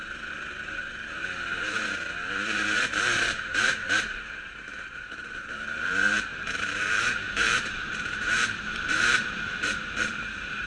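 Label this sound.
dirt bike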